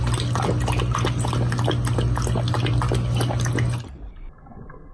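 Corgi puppy lapping milk from a ceramic bowl: rapid wet tongue clicks and slurps, several a second, over a low steady hum. About four seconds in the sound drops abruptly to something much quieter and duller.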